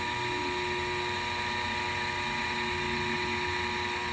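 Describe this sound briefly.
AC Precision welding positioner's motor running, turning the chuck: a steady whine made of several fixed pitches over a low hum.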